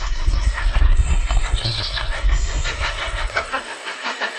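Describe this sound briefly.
Birds chirping over a low steady rumble.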